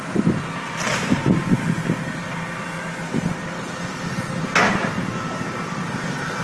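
Demolition excavators working through rubble: engines running under irregular low knocks and crunches, with a crash about a second in and a sharper metallic clank or scrape just before five seconds in.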